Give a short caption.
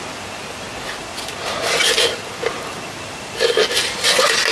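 A Kydex tin holder being handled, the stiff plastic rubbing and scraping.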